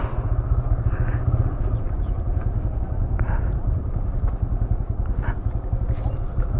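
Motorcycle being ridden at speed: a steady rumble of engine and wind buffeting the microphone, with a few faint brief sounds on top.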